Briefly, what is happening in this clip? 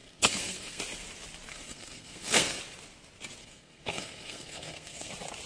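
A machete chopping through Napier grass stalks, a few sharp slashing strokes with the leaves rustling as the grass is grabbed and pulled between cuts.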